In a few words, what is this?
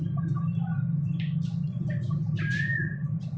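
snooker balls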